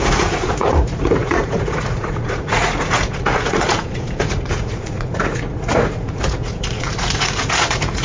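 Trading card pack wrapper being torn open and crinkled by hand, in irregular crackly rustles, with a single sharp knock a little past the middle and a thicker run of crinkling near the end.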